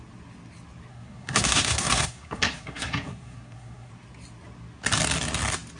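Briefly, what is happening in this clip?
A deck of tarot cards being shuffled by hand.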